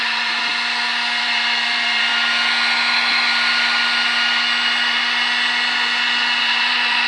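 Drill Master dual-setting heat gun running on its high setting: a steady fan hum with a higher whine over a rush of blown air.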